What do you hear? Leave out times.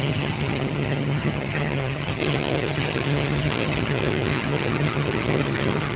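Steady rumble and rattle of a moving vehicle, heard from on board.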